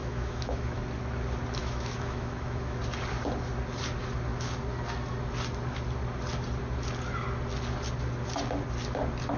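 Wooden spatula stirring and tossing water spinach in a metal wok, with scattered light taps and scrapes of the spatula against the pan and a few louder clatters near the end.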